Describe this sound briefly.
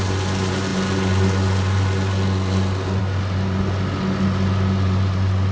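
Massey Ferguson 2605H tractor's engine running steadily as it pulls a Woods finish mower through grass, a constant low hum.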